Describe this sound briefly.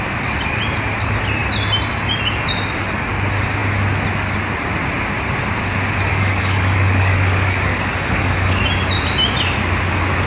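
Outdoor ambience.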